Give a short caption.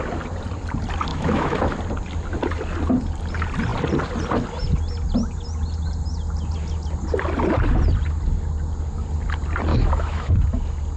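Kayak paddling on a river.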